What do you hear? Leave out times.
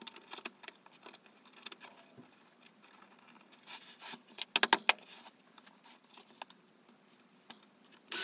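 Bench handling noises: a stiff, gritty sheet rustling and scraping as it is bent and pressed onto the wooden bird-house roof, with scattered sharp clicks and knocks of tools and parts set down on the bench.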